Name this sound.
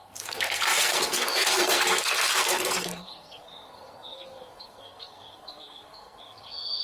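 pouring water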